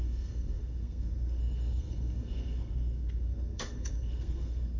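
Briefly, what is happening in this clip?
A steady low rumble of room noise.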